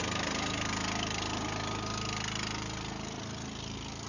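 Kubota two-wheel tractor's single-cylinder diesel engine running loud and steady as it races through the mud, growing a little fainter near the end.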